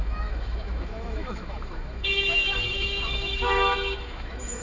Fuzhou Road, Shanghai - soundwalk
Walking in the street, Traffic Sound, Street, with moving pedestrians, Binaural recording, Zoom H6+ Soundman OKM II